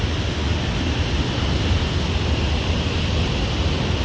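Steady rushing noise with a low rumble underneath, with no distinct events.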